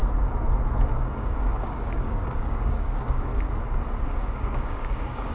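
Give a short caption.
Steady low rumble of road and tyre noise heard inside a moving car's cabin on a wet highway.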